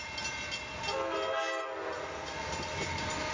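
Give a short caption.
Amtrak GE P42DC Genesis locomotive blowing its horn as it approaches with a passenger train.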